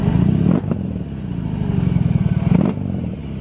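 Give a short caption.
BMW R18's 1800 cc boxer twin running through handmade stainless-steel slip-on mufflers.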